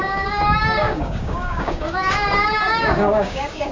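A person's voice giving two long, drawn-out calls with a wavering pitch, each about a second long, with other voices around.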